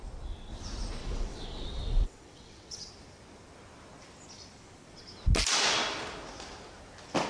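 A shot from a .177 Walther LGU spring-powered air rifle about five seconds in: a single sharp crack with a short ringing tail as the pellet is fired at a feral pigeon. About two seconds later comes a second, fainter knock.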